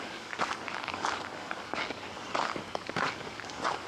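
A hiker's footsteps on a dry dirt forest trail strewn with leaf litter, at a steady walking pace of about one and a half steps a second.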